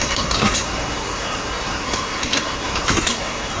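Computer keyboard keys clicking in short runs of typing: a quick cluster of keystrokes in the first second and a few more about three seconds in.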